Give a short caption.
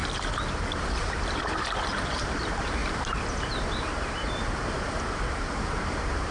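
Shallow river water flowing and sloshing over a steady low rumble.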